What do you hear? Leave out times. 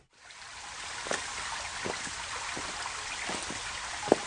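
Shallow forest stream trickling over rocks.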